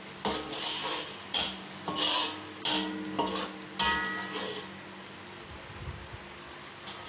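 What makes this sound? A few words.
stirring pot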